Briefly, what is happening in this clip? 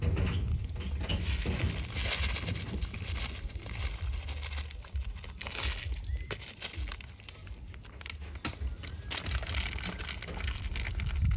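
Outdoor ambience: a low steady rumble with scattered soft rustles, crunches and clicks, and a couple of brief noisy bursts.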